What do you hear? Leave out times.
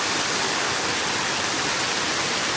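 Water of the Krushuna Falls cascades rushing steadily: a loud, even rush of falling water.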